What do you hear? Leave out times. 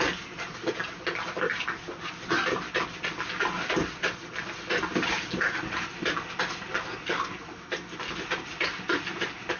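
A borzoi eating pieces of food off a small folding table.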